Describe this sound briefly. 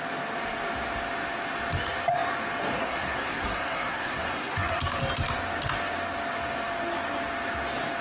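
Steady whir of a Mac Pro 5,1 tower's fans with a faint steady tone, broken by keyboard clicks while a password is typed at the login screen.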